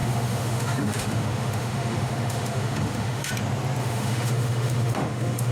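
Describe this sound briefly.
Scattered light clinks and rattles of an aluminium radiator, hoses and clamps being handled and fitted into a car's engine bay, over a steady low hum.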